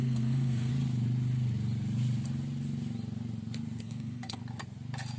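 A small engine idling steadily, getting somewhat quieter about two and a half seconds in, with a few light metal clicks of a hand tool against the engine case near the end.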